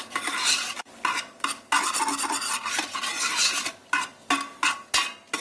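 Metal utensil stirring and scraping sliced mushrooms frying in a large stainless steel pot, with a sizzle under the scraping and several sharp knocks of metal against the pot.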